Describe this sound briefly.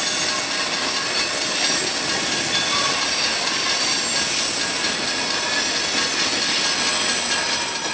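Covered hopper cars of a freight train rolling past: a steady high-pitched rush of steel wheels on rail, with thin squealing tones over it.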